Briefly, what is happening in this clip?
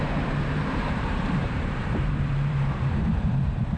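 2020 Yamaha SMax scooter's 155 cc single-cylinder engine running under way, heard over wind and road noise.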